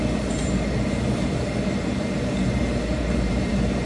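Room tone: a steady low hum and hiss with no speech.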